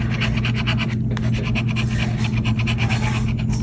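A scratch-off lottery ticket's coating being scraped off with a scratching tool, in rapid repeated short strokes.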